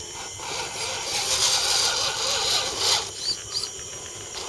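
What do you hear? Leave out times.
Small electric motors and gearboxes of RC scale crawler trucks whining as the trucks crawl over rocks and roots.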